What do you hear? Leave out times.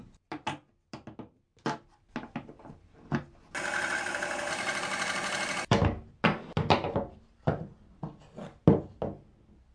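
Woodworking sounds in sequence.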